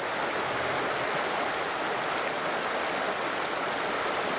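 Flowing river water: a steady, even rush of current.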